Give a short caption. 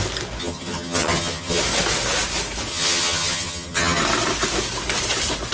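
A cardboard box being handled and opened, with a few sharp knocks early.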